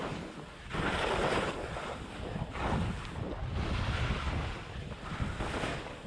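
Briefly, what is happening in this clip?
Wind rushing over a ski-mounted action camera's microphone while skiing downhill, mixed with skis hissing and scraping through snow.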